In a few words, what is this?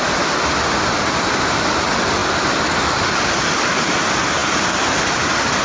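river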